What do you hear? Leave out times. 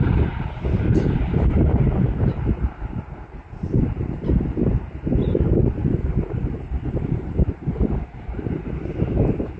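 Wind buffeting the microphone.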